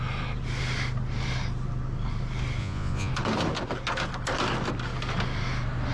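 Spring-loaded metal mechanism being handled for scrap: scraping and rustling, then two sharp metal clanks about three and a half and four and a half seconds in. A steady low hum sits underneath.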